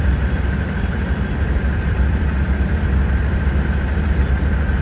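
Steady low rumble of heavy engines idling, with a faint steady high whine over it.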